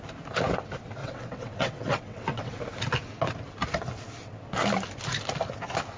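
Cardboard box being opened by hand: flaps lifted and folded back, with scattered sharp taps and rustles of the card, the loudest near the start.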